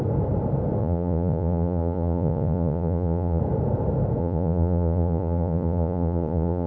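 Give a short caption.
Steady rush of air from a Lincoln Electric fume-extraction hood's blower, drawing off fumes during TIG welding of stainless steel. The sound is level and unbroken, heaviest in the low and middle range.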